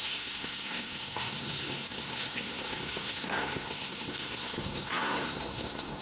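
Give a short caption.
Cashew nuts frying in hot ghee in a nonstick pan.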